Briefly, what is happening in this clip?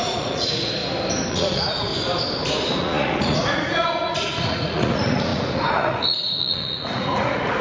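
A basketball game in a gym: a basketball bouncing on the hardwood court, short high sneaker squeaks and players' voices, all echoing in the large hall.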